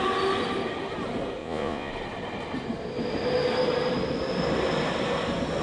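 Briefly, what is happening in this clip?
Electric commuter train on the Tokyu Toyoko Line running at speed through a level crossing: a loud rumble of wheels on rail with clacking over the joints and steady whining tones.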